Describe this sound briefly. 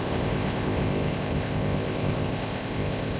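Steady rushing of a rocky mountain stream, an even hiss of water.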